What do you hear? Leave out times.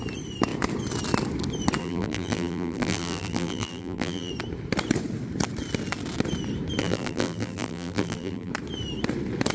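Many fireworks and firecrackers going off at once.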